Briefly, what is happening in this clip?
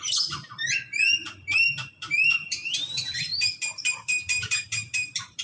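A mixed aviary of small cage birds chirping and calling over one another, with many rapid high notes and repeated phrases.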